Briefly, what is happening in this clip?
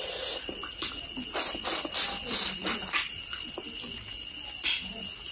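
Steady high-pitched insect trilling carries on throughout.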